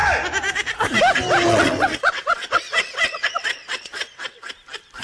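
A person laughing in a long, rapid run of short pulses, about four a second, growing fainter toward the end.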